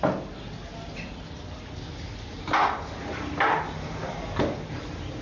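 Five sharp knocks as wet trotters are dropped into a large aluminium cooking pot packed with raw meat and leg bones. The loudest two come about two and a half and three and a half seconds in.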